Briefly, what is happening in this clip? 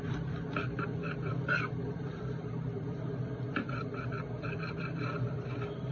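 Knife sawing through a rolled flour-tortilla burrito in short, repeated strokes.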